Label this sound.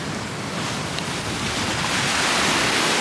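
ocean waves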